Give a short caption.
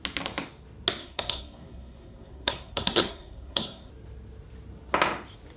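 Metal hand tools and parts being handled and set down on a workbench: irregular sharp clicks and taps, some in quick clusters of three or four, a few ringing briefly.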